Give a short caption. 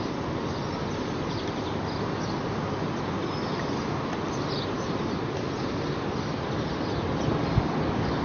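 Steady distant city traffic hum heard from high above the rooftops.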